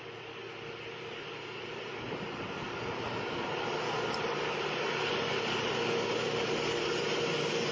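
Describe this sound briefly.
Main battle tank approaching at speed.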